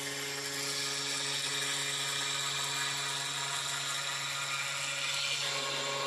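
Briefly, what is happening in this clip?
CNC foam-milling machine cutting expanded polystyrene with a long spindle-driven bit: a steady low motor hum under a hiss of the cutter chewing through the foam.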